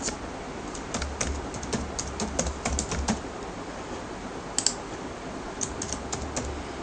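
Computer keyboard typing: quiet keystroke clicks in short runs, a dense run from about one to three seconds in and a few more later on.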